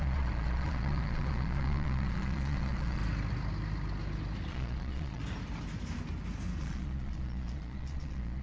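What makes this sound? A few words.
truck engine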